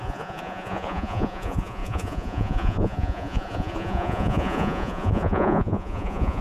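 Wind rushing over the microphone of an electric mountain bike riding a gravel trail, with tyres crunching and the bike knocking and rattling over bumps. The noise grows steadily louder as the bike picks up speed.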